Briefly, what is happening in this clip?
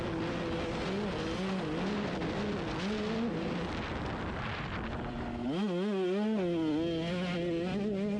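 KTM 125SX two-stroke motocross engine held near wide open for a whole lap, its pitch climbing and dropping again and again through the gears, jumps and corners. It is heard from the rider's helmet camera, with a rush of noise under the engine.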